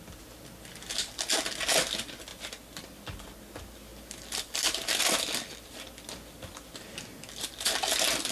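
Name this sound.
card pack wrapper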